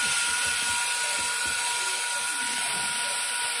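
Electric leg actuators of an HG P805 1/12-scale Patriot launcher trailer running together as the four support legs slowly lower, a steady two-pitched whine.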